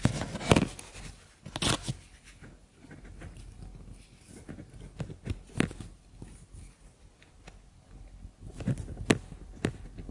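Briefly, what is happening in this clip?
Hard grey plastic miniature parts handled close to the microphone, a Necron Plasmancer kit being fitted together. Fingers rustle and scrape on the plastic.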